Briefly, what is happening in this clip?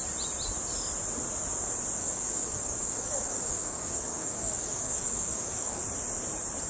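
Steady, unbroken high-pitched drone of a chorus of summer insects.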